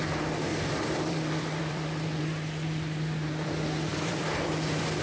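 Sea surf breaking on a pebble beach: waves crash and wash up the shore, swelling about half a second in and again near the end. A steady low hum runs underneath.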